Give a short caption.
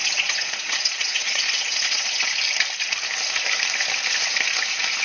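Whole galunggong (round scad) deep-frying in hot oil: a steady sizzle with dense, fine crackling.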